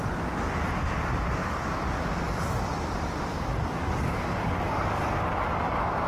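Steady airport ambience: a low rumble of distant aircraft engine noise, swelling slightly near the end.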